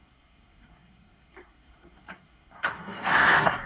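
A couple of faint clicks, then about three seconds in the carriage of a knitting machine is pushed across the metal needle bed, knitting a row. It makes a loud sliding clatter lasting about a second, and the return pass for the next row starts at the very end.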